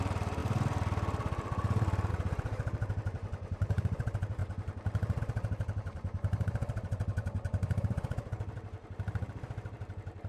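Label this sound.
motorcycle engine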